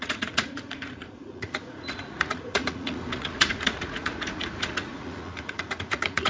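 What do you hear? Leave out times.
Computer keyboard typing in fast runs of keystrokes.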